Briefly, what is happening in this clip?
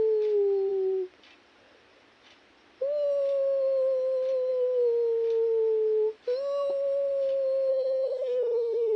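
Long, wailing howls.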